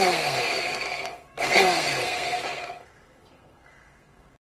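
Electric mixer grinder with a small stainless steel jar, pulsed on and off to coarsely grind roasted dry coconut and cumin. The motor whirrs in short bursts of about a second and a half, its pitch sliding down in each: the end of one burst, then two more, stopping about three seconds in.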